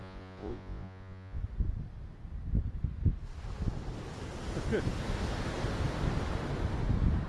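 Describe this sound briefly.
Waves breaking and washing on a shingle beach, the surf swelling and easing, with wind buffeting the microphone.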